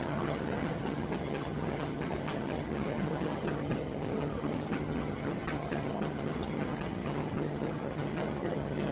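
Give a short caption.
Red Arrow Lines trolley car 66 running along the track: a steady rumble of wheels and car body, with irregular sharp clicks as the wheels pass over rail joints.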